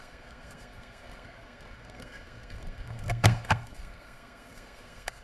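Handheld paper corner-rounder punch clunking as it is pressed down through a small cardstock strip, with light paper handling between presses; the loudest press comes about three seconds in, another near the end.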